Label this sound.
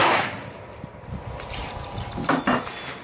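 gunshot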